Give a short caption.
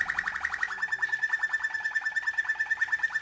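Canary singing.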